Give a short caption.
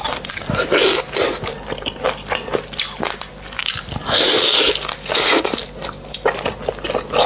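Close-miked ASMR eating of spicy braised beef marrow bones.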